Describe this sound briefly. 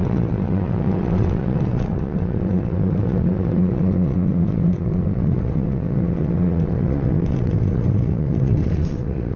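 Steady road noise of a moving car heard from inside the cabin: a low engine and tyre hum with a steady drone.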